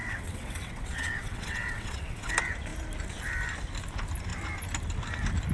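Crows cawing repeatedly, short harsh caws about once a second, over a steady low rumble.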